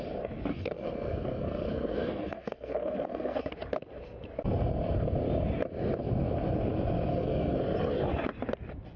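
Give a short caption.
Skateboard wheels rolling on a concrete skatepark surface in a steady rumble, with occasional sharp clacks from the board.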